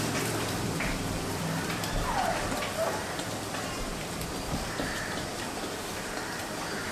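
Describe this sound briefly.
Thick semolina batter poured from a bowl onto a steel plate and scraped out by hand, heard faintly over a low steady hum with scattered light ticks.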